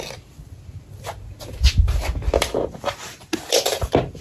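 A hairpin clicking and tapping on a laminate floor as a cat bats it with its paw: a handful of scattered sharp clicks, the loudest two near the end, with a dull low thump about two seconds in.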